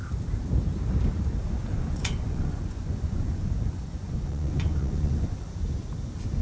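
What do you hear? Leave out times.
Wind buffeting the microphone: a continuous low rumble that surges and eases in gusts.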